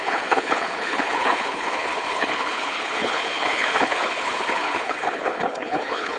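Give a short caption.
Car cabin driving noise, engine and road, played sped-up so it becomes a steady high-pitched drone of several tones.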